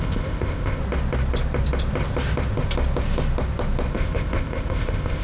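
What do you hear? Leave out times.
Faber-Castell Polychromos coloured pencil flicking short fur strokes across paper.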